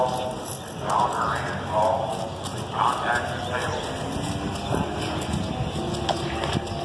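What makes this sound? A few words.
horse hooves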